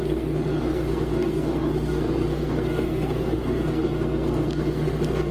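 Wood lathe running steadily, spinning a small rosewood workpiece with no tool or sandpaper against it: an even, unchanging hum.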